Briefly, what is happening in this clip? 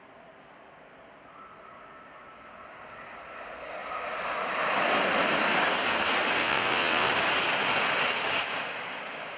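700 Series Shinkansen high-speed train passing through a station at speed without stopping.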